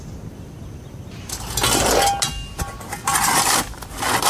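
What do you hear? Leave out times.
Footsteps crunching on loose gravel.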